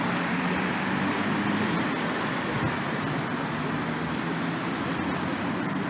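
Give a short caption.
Road traffic passing on a multi-lane city street: a steady rush of tyres and engines.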